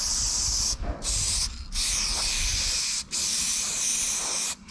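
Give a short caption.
Aerosol spray paint can hissing as paint is sprayed onto a steel freight car, in long passes broken by many brief stops where the nozzle is let go, over a low rumble.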